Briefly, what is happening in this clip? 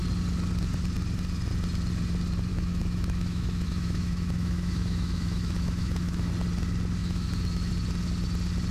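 Small helicopter in flight heard from inside the cabin: a steady engine and rotor drone with a strong low hum that holds the same pitch throughout.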